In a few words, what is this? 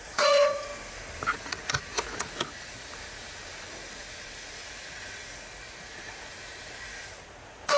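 air rifle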